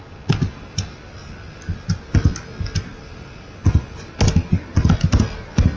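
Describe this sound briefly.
Typing on a computer keyboard.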